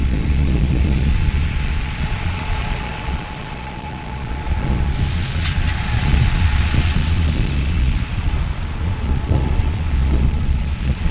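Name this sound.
wind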